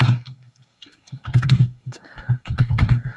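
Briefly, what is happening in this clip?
Typing on a computer keyboard: keystrokes in several quick runs with short pauses between, as commands are entered in a terminal.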